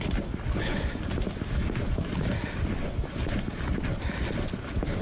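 Quick footsteps on a concrete path, picked up by a body-worn camera as a string of dull thumps.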